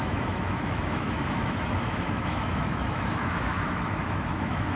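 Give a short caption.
Steady low rumble of airport apron noise, heard through the terminal window glass, with no distinct events.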